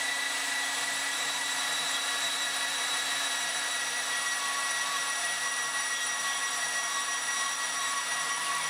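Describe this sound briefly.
Milwaukee HD18 BS 18 V cordless bandsaw cutting through a 20 mm square steel bar.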